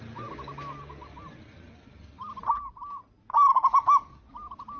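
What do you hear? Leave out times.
Zebra dove (local Indonesian perkutut) singing in good voice.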